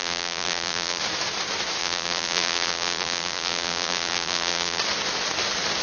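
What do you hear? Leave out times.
Two 16 cm sparklers burning with a steady crackling fizz, mostly high-pitched.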